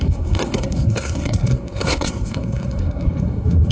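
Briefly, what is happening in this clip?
Cats crunching dry food, an irregular patter of small crackles and clicks, over a low rumble.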